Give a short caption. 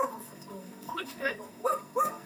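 A series of short, dog-like barks.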